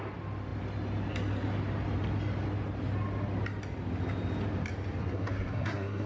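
Steady low hum of machinery and background rumble, with a few light clicks of a metal spoon and chopsticks against a plate.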